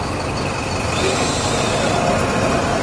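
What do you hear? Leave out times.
Busy outdoor street ambience: road traffic running steadily, short horn-like toots now and then, and the voices of a gathered crowd talking among themselves.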